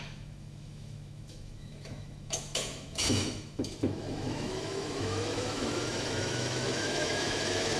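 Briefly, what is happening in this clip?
Electric stand mixer beating creamed butter, sugar and condensed milk for cookie dough in a steel bowl. A few sharp knocks come first.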